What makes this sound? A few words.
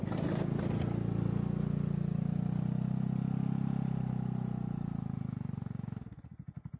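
engine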